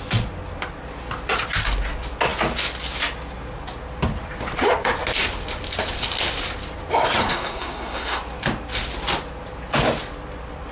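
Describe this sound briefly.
Gloved hands handling trading cards and packaging: scattered clicks and rustles of a rigid plastic top loader and cards.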